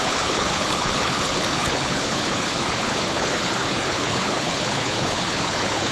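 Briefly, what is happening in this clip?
Steady rushing of flowing stream water.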